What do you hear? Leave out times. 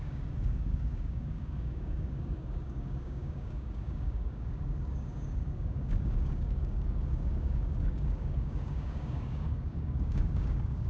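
Car engine and road noise heard from inside the cabin: a steady low rumble that swells and eases a little with the driving, with a few faint clicks.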